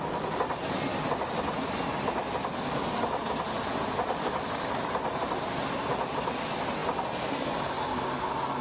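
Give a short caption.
PKP Intercity Pendolino (ED250) electric high-speed trainset passing at speed: a loud rush of air and rolling wheel noise with a rapid clatter from the wheels.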